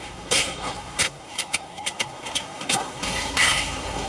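A few sharp metallic clicks and knocks from tools being handled on a tyre shop floor. About three seconds in, a steady motor hum starts up.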